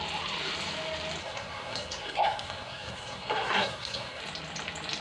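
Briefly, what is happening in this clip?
Battered ash gourd slices (chal kumror bora) deep-frying in oil in a kadai, sizzling steadily. A few sharp knocks come through.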